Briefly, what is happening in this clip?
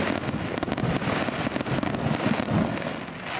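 Fireworks display: aerial shells bursting in a dense, continuous run of overlapping bangs and crackle.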